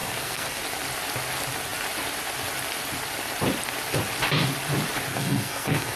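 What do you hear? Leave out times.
Onions frying in palm oil in a wok, a steady sizzle.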